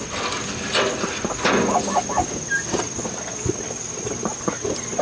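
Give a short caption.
Young chickens and a young turkey giving scattered short clucks and calls, with light scratching and rustling in straw bedding.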